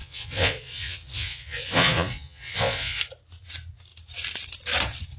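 Foam and plastic packaging rustling and crinkling as it is handled and cut open with scissors. A few sharper snips or rips stand out among the softer rustles.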